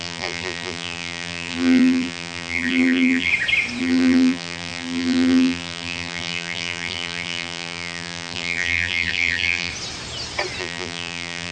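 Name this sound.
frog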